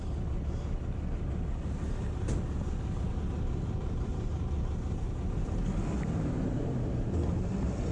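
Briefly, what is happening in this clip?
Rear-loader garbage truck running, a steady low drone, with wind rushing over the chest-mounted microphone at its rear step.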